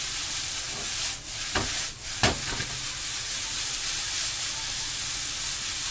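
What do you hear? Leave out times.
Noodles, cabbage and pork sizzling steadily in a frying pan over a gas flame as they are stir-fried, with a few sharp knocks of chopsticks and pan scattered through it as the food is tossed.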